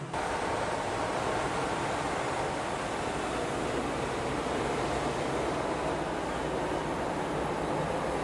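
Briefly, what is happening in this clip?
Heavy tractor diesel engines running steadily as tractors drive over and compact chopped maize silage on a clamp.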